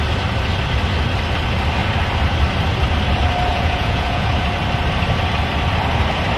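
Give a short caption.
Freight cars of a long manifest train rolling past: a steady low rumble of wheels on the rails, with a few faint steady high tones.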